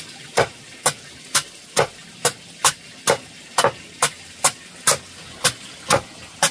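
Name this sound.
machete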